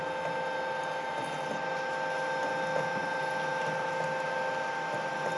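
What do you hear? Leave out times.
Twin-shaft shredder running steadily with an even, whining hum from its drive while the cutter shafts turn, an oil filter riding on the cutters without being bitten.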